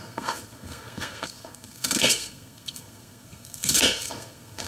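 Knife cutting through a raw onion on a cutting board: two crisp cuts about two seconds apart, with a few faint taps before them.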